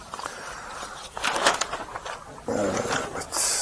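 Newspaper pages rustling and crackling as they are turned and folded, in several short rustles starting about a second in, with a brief high hiss of paper sliding shortly before the end.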